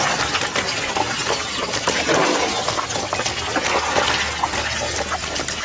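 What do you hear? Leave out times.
Muddy water and small fish being scooped with a plastic colander-basket and poured into a woven bamboo basket: running, trickling and splashing water.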